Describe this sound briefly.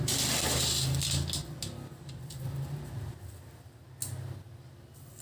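Liquid poured in a stream from a steel vessel into a steel bowl, splashing and trickling as the bowl fills.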